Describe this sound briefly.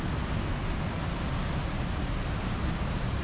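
Steady, loud rush of Niagara Falls' falling water, an even noise with no breaks.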